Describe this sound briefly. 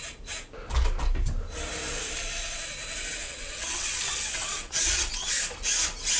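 Hobby Plus CR18P micro crawler driving.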